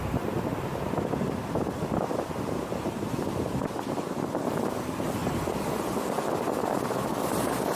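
Steady road and wind noise of a moving vehicle, with scattered small knocks and rattles, growing louder and hissier near the end.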